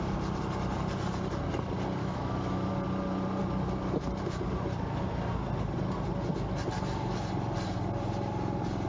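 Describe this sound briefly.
Honda Trail 125's single-cylinder engine running as the bike rides a rough, rocky trail, with scattered clicks and knocks over the stones.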